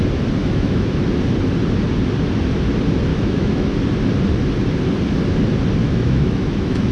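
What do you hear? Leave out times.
Steady rushing of river water spilling over a low-head dam, an even noise heaviest in the low end that holds the same level throughout.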